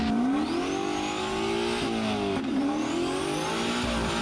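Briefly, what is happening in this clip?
Corvette V8 held at high revs during a burnout on drag slicks, its pitch dipping and climbing again a couple of times, over the hiss of the spinning rear tyres.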